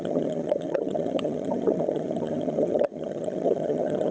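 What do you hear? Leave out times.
Underwater ambience heard through a submerged camera: a steady rushing water noise that swells and fades a little, with about ten sharp clicks scattered through it.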